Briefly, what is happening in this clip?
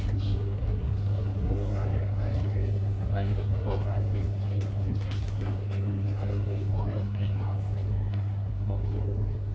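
A steady low hum with indistinct voices of people talking in the background, and a few light clicks.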